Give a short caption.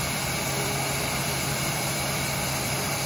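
IAE V2500 turbofan of an Airbus A320 idling steadily on the ground with its cowlings open: a constant rushing hum with a steady whine over it. This is the leak-check ground run of a freshly installed replacement engine.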